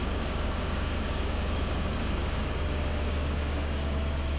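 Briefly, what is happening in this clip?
Diesel engine of a 2005 Ingersoll Rand SD-100D 84-inch single-drum roller running steadily with a deep, even hum as the machine drives across the dirt.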